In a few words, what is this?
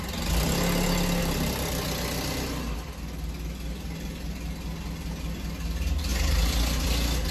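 truck engine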